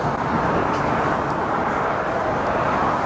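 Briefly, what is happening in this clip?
Loud, steady outdoor background noise with indistinct voices mixed in.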